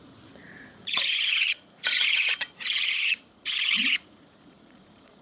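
Baby budgerigar chick giving four harsh, raspy squeals, each about half a second long: the begging calls of a chick taking food from the feeding spoon.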